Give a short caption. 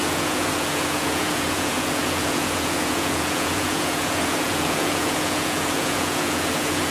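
Steady hiss and hum of aquarium machinery, such as tank filtration pumps and ventilation.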